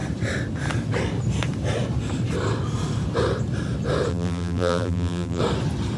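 A man breathing hard from exertion after a run: rapid, heavy breaths about every 0.7 seconds, over a steady low rumble.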